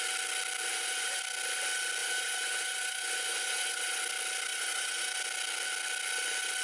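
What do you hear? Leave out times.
Hafco AL-250G metal lathe turning a lopsided 4140 chromoly steel blank while a sharp carbide insert takes a light roughing cut.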